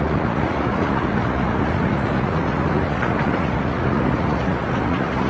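Steady, loud rushing of a fast, muddy floodwater torrent.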